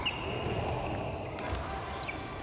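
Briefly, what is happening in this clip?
Badminton doubles rally: racket strokes on the shuttlecock as short sharp hits, with sneakers squeaking on the wooden court floor, in a large reverberant sports hall.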